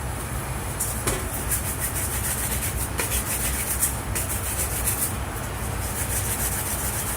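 Hands rolling a small piece of bread dough between the palms, a faint, soft rubbing that comes and goes, with a light knock right at the start.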